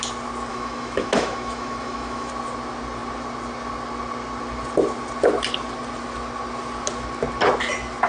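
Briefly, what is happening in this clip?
Gloved hands handling a laptop and its charger cable on a desk: scattered light knocks and rubbing sounds.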